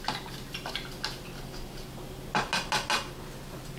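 Light hard taps against near silence: a couple of faint clicks early on, then four quick sharp taps in half a second about two and a half seconds in.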